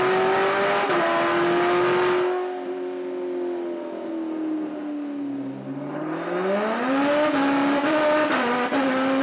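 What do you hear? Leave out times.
C7 Corvette's supercharged V8 running loud on a chassis dyno.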